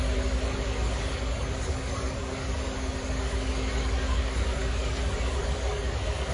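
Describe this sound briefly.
Scania OmniCity bus on the move, heard from inside the passenger saloon: a steady low drone of diesel engine and road noise, with an engine tone that fades and returns a few times as the bus's speed changes.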